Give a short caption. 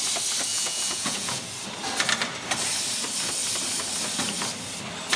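Automatic packing machine for hot melt glue sticks running through its counting and bagging cycle.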